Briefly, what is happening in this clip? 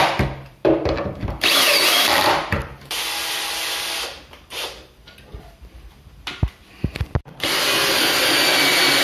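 Cordless drill-driver driving screws into a wooden stool seat.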